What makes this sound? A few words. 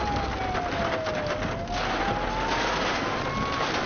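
siren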